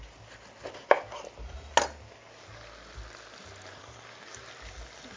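Chef's knife cutting through a lemon on a wooden cutting board: two sharp knocks of the blade meeting the board, about one and two seconds in.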